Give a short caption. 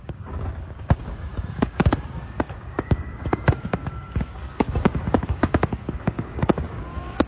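Aerial fireworks display.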